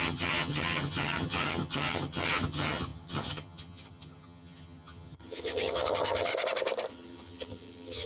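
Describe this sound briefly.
Cordless drill driving wood screws slowly through a plastic wall rail into the studs.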